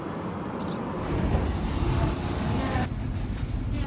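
Steady low background rumble of outdoor ambience, changing in character about a second in and again near three seconds in.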